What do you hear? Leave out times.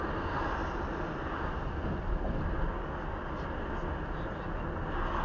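Road noise inside a moving car's cabin: a steady low rumble of engine and tyres while driving through city traffic at about 55 to 68 km/h.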